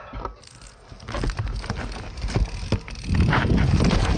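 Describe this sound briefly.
Mountain bike rolling fast down a rough dirt trail: a low rumble from the tyres with a steady clatter of knocks and rattles as the bike goes over rocks and roots.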